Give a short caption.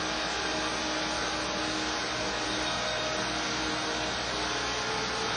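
Electric hair clippers buzzing steadily while cutting a flattop, over a constant hiss.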